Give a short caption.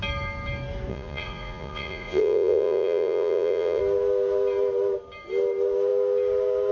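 Steam locomotive No. 25's chime whistle blowing a chord in four blasts, long, long, short, long, the grade-crossing signal, with the locomotive bell ringing steadily before and after the whistle and the train rumbling along the rails.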